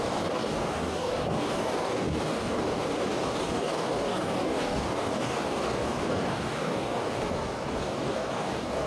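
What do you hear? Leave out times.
Waves washing and breaking at a rough inlet, with wind on the microphone.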